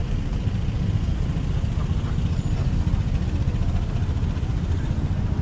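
Busy city street ambience: a steady low rumble of road traffic with no distinct single event.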